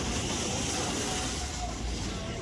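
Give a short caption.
Ocean waves and surf washing as a loud, steady rush.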